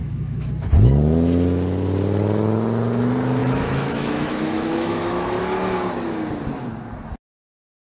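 Ford E-350 Econoline van's V10 engine idling, then pulling away hard about half a second in. The exhaust note climbs in pitch as the van accelerates away, eases slightly and fades with distance, then cuts off abruptly near the end.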